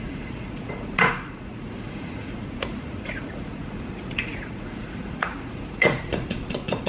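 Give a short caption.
Eggs being cracked on the rim of a small ceramic bowl, a few sharp separate taps and clicks.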